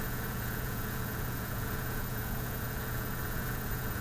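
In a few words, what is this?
hum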